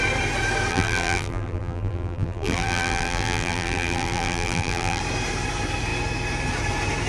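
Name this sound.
slide-out motor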